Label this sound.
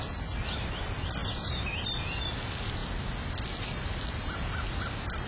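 bird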